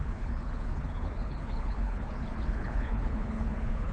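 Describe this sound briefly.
Outdoor garden ambience: faint bird chirps over a low, steady rumble.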